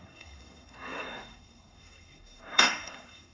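Hands kneading and squishing mashed potato on a ceramic plate, with a soft swell of squishing about half a second in and a single sharp knock against the plate about two and a half seconds in.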